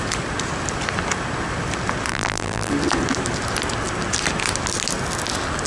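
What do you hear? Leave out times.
A thin clear plastic wrapper being crinkled and pulled open in the fingers, giving irregular sharp crackles and clicks.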